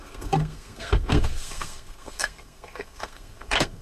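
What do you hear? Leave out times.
Eating and table-handling sounds.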